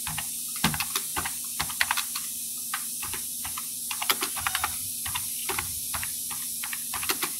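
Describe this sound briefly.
Computer keyboard typing: faint, uneven key clicks in short runs with pauses between them.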